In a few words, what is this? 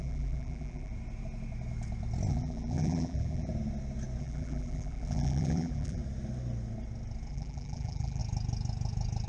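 car engine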